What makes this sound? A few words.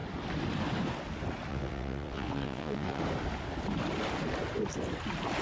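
waves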